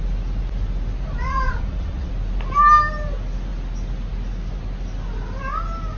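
A domestic cat meowing three times, the middle meow about halfway through the loudest, over a steady low hum.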